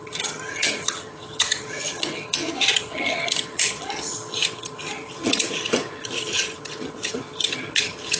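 Scissors snipping a thin strip of card in many short, irregular, sharp snips.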